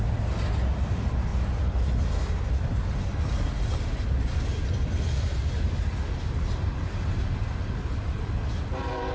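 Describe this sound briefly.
Freight train of open hopper cars rolling past, a steady heavy rumble of wheels on rail with clacks at the rail joints.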